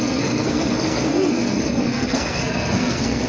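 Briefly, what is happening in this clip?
Running noise of a moving passenger train heard from an open coach door: a steady rumble of wheels on rails.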